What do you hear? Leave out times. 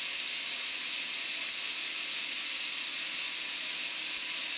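Sawmill saw machinery running steadily: an even, high rushing noise that holds one level with no change.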